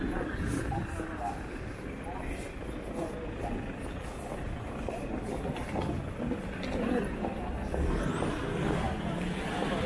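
Busy city street ambience: road traffic running by and passers-by talking, with a vehicle rumbling past louder near the end.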